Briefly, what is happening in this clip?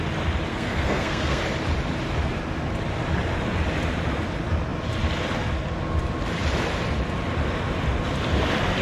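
Small waves washing onto a sandy beach.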